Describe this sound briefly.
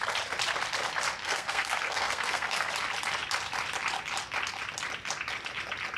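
Audience applauding after a performance: many hands clapping together.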